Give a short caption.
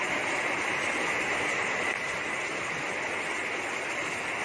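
Hands turning over a basin of drained small lòng tong fish.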